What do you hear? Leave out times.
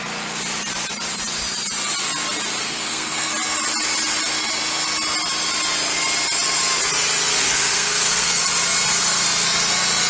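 Wood-Mizer LT15 Go portable bandsaw mill running loud and steady, its engine and spinning band blade making a constant noise. A few sharp wooden knocks come over it as cut boards are handled.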